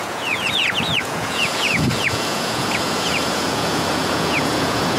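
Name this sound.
chick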